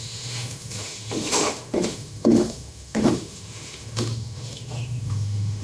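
Black slotted spatula stirring and scraping shredded vegetables in masala around a nonstick pan, in a run of short scrapes and knocks roughly a second apart, the loudest about two and a half seconds in. The wet vegetables sizzle faintly underneath.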